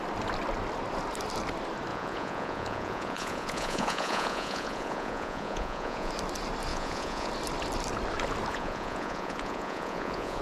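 Shallow trout stream running over a rocky riffle: a steady rush of water, with a few light clicks on top.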